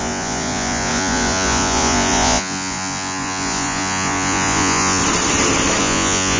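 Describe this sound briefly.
Road traffic on a wet road: vehicle engines and tyres over a steady hiss of rain and running water.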